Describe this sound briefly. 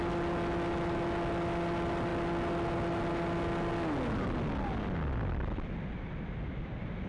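Motor and propeller of a model thermal glider running at a steady pitch.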